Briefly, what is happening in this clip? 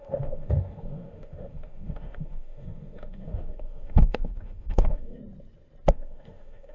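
Underwater sound picked up through a camera's waterproof housing: a muffled rumble of moving water with a faint steady hum. Irregular sharp clicks and knocks, several of them loud, come in scattered clusters.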